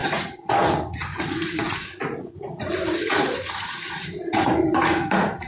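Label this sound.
spoon stirring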